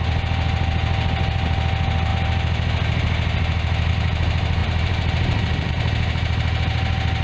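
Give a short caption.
Boat engine running with a steady low drone, heard from on board.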